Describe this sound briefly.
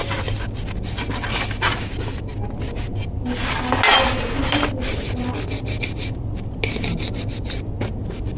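Small brush scrubbing thinner-softened paint off a metal motorcycle engine cover: irregular scratchy rubbing strokes.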